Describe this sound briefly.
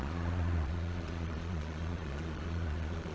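Diesel trains idling at a station platform: a steady low engine drone with a hum under a wash of noise, holding even throughout.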